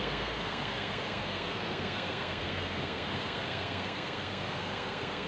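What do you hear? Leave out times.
Heavy rain pouring down in a steady, dense hiss.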